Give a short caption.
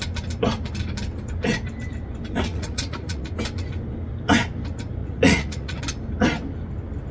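A man breathing hard through a set of dips.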